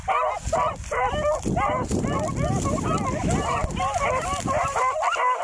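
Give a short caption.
A pack of hounds baying together, several dogs' voices overlapping in a continuous chorus of rising-and-falling yelps and bawls.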